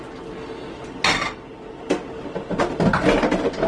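Cookware clattering: a sharp metal clank with a short ring about a second in, then a run of lighter knocks and clinks as a saucepan is handled and set down on an electric coil burner.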